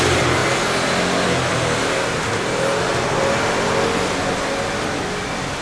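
Kawasaki Vulcan 900 Classic's V-twin engine running steadily at idle, slightly louder in the first half-second.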